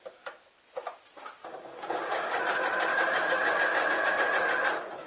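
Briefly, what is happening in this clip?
A few light clicks as fabric is handled at the needle plate.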